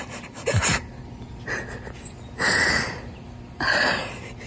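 A person sniffing and breathing hard in several short breathy bursts, as in crying.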